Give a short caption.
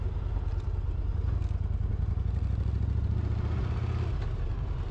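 Yamaha V Star 1100's air-cooled V-twin engine running while the motorcycle is ridden.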